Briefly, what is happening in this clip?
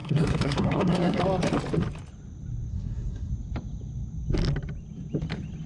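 A hooked spotted bass splashing and thrashing at the surface beside a boat as it is reeled in and landed.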